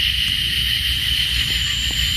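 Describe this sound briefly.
Steady, high-pitched insect chorus.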